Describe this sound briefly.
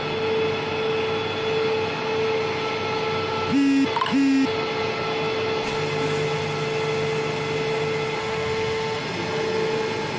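Metal lathe running and turning a metal bar with a carbide insert tool, with a steady whine from the machine.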